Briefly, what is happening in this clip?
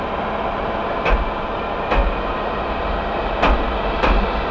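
Siemens Vectron electric locomotive running slowly past with a steady electric hum.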